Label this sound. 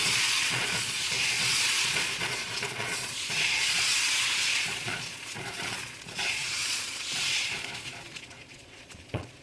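sizzling batter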